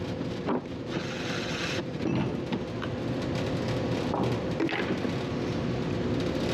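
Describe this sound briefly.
A hard drive being taken apart by hand on a wooden workbench: scattered sharp clicks, taps and short scrapes of the metal lid and small screws, over a steady hum.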